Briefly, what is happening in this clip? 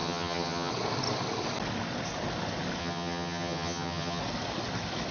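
Shallow water rushing steadily down a concrete slope and through a hanging mesh net.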